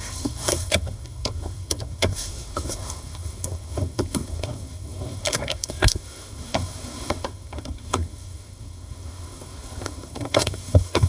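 A screwdriver backing screws out of the 2002 Acura TL's plastic lower steering column cover: scattered small clicks and metal ticks, with one sharp click about five and a half seconds in.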